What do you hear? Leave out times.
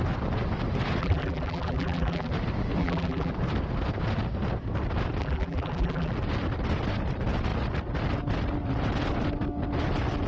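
Heavy wind buffeting on the microphone over the rumble of an EMU local train running at about 85–90 km/h, with the Vande Bharat Express overtaking on the next track.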